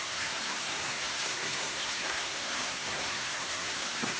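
Steady rain falling, an even hiss of drops on wet ground, with one brief knock near the end.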